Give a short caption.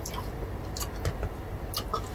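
Close-up eating sounds of two people chewing grilled pork belly, squid and rice by hand: faint, irregular wet clicks and smacks of chewing.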